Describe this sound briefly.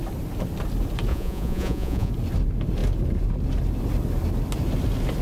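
Loud, steady driving noise inside the cabin of a 2006 Honda Accord automatic: low tyre-and-road rumble and engine hum, with wind noise over it.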